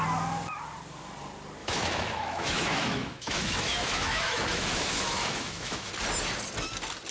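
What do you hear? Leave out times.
Film action sound mix: a vehicle running.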